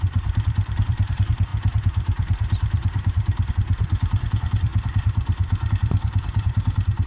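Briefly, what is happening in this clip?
An engine idling steadily, with a fast, even low thumping.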